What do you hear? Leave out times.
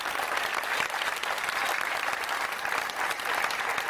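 Large crowd applauding steadily.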